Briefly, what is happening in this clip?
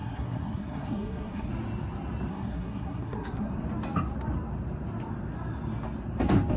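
E233-series electric train slowing to a stop.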